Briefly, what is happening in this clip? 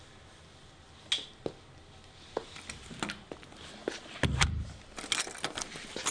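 A door being opened.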